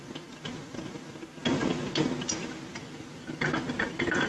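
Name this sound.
kettle pour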